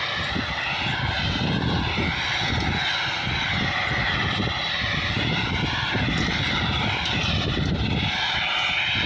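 Combine harvester running while cutting grain, its engine and threshing gear giving a steady, slightly wavering whine, with gusty low rumbling from wind on the microphone.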